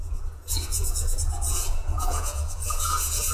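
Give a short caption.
Powder eye shadow rubbed by hand across the waxy surface of an encaustic painting panel: a dry, scratchy rubbing in uneven strokes.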